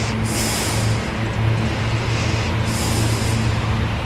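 Two soft breaths close to the microphone, one near the start and one about three seconds in, over a faint steady low hum.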